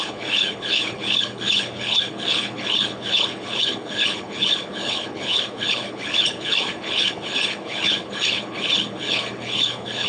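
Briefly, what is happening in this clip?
A Maytag 92 engine's connecting rod being rubbed back and forth on a flat file to cut its face down by hand.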